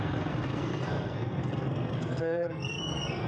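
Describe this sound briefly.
Small motorcycle engine, a Honda XRM110 underbone, running steadily at low speed as it creeps through a queue, with a few brief high chirps now and then above it.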